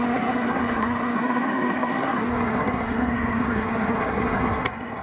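Metal lathe running steadily, spinning an engine valve that is being polished with sandpaper and wax. There is a single click near the end, after which the sound drops quieter.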